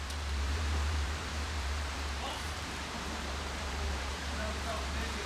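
Small mountain stream rushing steadily over rocks, with a steady low hum underneath.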